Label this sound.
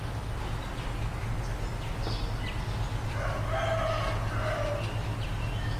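rooster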